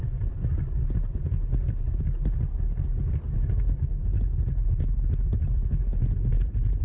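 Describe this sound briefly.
Steady low rumble of a large brick-built model train rolling along plastic brick track, its wheels and motor running continuously and shaking the camera riding on it.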